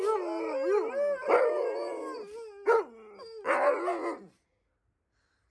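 Alaskan Malamutes howling and 'talking' in drawn-out calls that slide up and down in pitch, with voices overlapping at times. A short yelp-like call comes about two and a half seconds in and a last howl about a second later, then the calls stop.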